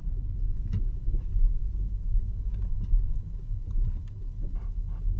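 Steady low rumble inside a 2008 VW Rabbit's cabin as it is driven, with engine and road noise at around 1,000 to 1,600 rpm and a few faint ticks. The engine keeps running; no stall occurs here.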